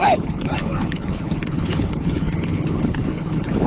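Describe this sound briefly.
Bulls' hooves clattering on a paved road as a pair of racing bullocks pull a flatbed wooden cart at speed, over a steady low hum.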